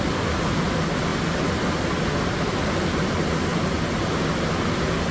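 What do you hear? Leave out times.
Rubber-tyred Montréal Métro train running at a steady speed through a tunnel, heard from inside the car: a steady low rumble that does not rise or fall.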